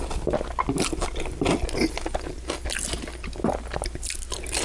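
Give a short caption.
Close-miked chewing of a mouthful of poutine (gravy-soaked fries and cheese curds): irregular wet smacks and clicks of the mouth, one after another.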